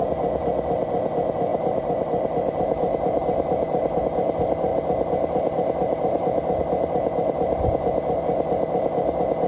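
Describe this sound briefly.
Drive motor and gears of a homemade RC truck whirring as it crawls under load.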